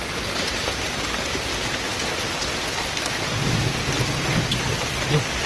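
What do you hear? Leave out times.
Steady rain falling on a plastic tarp roof, an even hiss with a few separate drops ticking now and then.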